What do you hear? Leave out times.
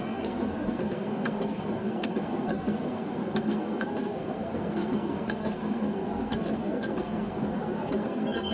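Steady background noise around a bar video slot machine.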